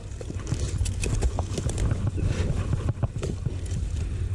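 Footsteps crunching and rustling through dry dead leaf litter, with gear and the rifle brushing and tapping, as a run of irregular crackles.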